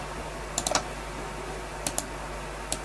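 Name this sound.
computer keyboard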